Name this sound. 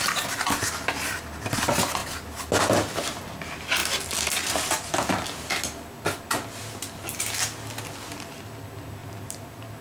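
plastic bag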